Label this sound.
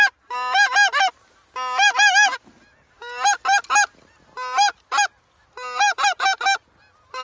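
goose call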